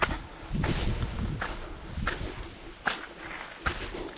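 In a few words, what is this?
footsteps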